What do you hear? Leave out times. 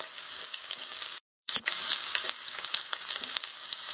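Green chillies frying in hot oil in a pan: a steady sizzle and crackle with scattered sharp pops and stirring.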